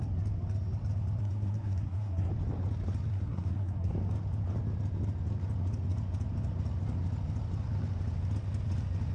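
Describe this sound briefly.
The rider's own motorcycle engine running steadily at low speed in slow street traffic, with a constant low drone.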